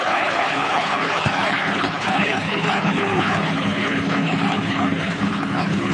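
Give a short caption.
Football stadium crowd and players' voices just after a goal: many overlapping shouts and calls.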